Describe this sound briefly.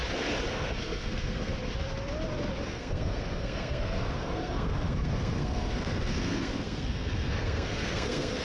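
Wind rushing over the microphone and a snowboard hissing and scraping across groomed snow during a run, swelling and easing as the board turns.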